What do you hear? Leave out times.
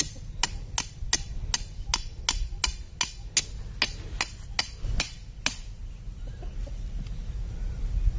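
A hammer striking the top of a thin iron rod, driving it into the soil.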